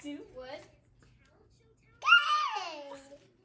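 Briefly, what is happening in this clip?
Young children's voices: a toddler babbling and high-pitched squeals and laughter in short bursts.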